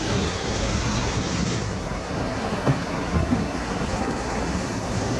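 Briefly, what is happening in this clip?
Class III whitewater rapid rushing and splashing, a loud steady roar of churning river water.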